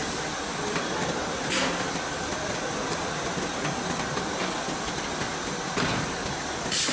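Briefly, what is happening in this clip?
Battery assembly-line machinery running with a steady hum. Over it come several sharp clacks and two short bursts of air hiss.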